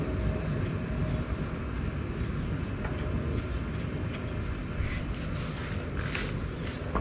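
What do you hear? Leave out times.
Scattered light clicks and knocks of gloved hand work on a motorcycle's rear axle and chain adjuster, over a steady low hum.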